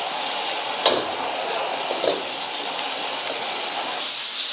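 Noodles and vegetables sizzling in a wok with a steady hiss while a metal ladle stirs and tosses them. The ladle clanks against the wok about a second in and again about two seconds in.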